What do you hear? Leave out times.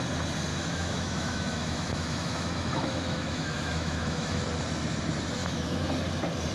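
Caterpillar 325C and 325D hydraulic excavators working frozen topsoil: a steady, deep diesel engine drone, with a few sharp knocks as the bucket digs.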